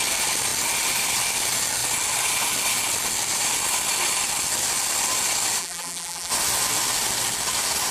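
Wire-feed welding arc crackling steadily as it lays a hardfacing bead on a steel auger flight, getting a little quieter toward the end.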